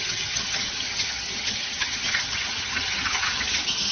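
Kitchen faucet running into a stainless steel sink, with hands being washed under the stream and water splashing off them into the basin.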